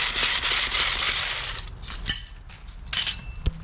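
A brush spinner whirring with a fast rattle as it spins a latex paint brush inside a bucket, flinging rinse water off the bristles against the bucket wall to clear paint from them, stopping about two seconds in. A few clicks and knocks follow as the spinner is handled.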